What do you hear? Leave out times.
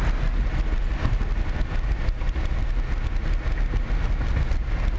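Car driving at road speed heard from inside the cabin: a steady low rumble of engine, tyres and wind.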